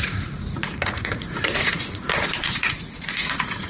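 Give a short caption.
Plastic oil bottle crackling and crinkling as it is squeezed, squirting oil into a motorcycle's primary case through the derby-cover fill hole.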